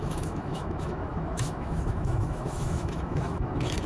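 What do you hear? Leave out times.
Paper and stationery handled on a desk: stickers, card and a sticky-note pad rustling and scraping, with scattered sharp clicks and taps from metal tweezers and plastic tools, over a low steady hum.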